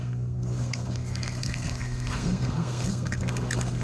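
Scattered clicks and rustling from a spinning rod and reel as a crappie is reeled in, over a steady low hum.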